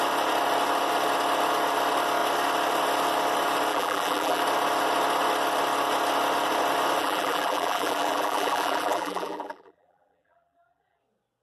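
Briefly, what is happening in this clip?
Cheap benchtop drill press running steadily, spinning a small diamond wheel against a carbide end mill to sharpen its cutting edges.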